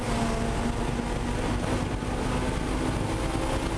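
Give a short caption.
Supercharged Honda S2000's four-cylinder engine under hard acceleration, heard inside the cabin.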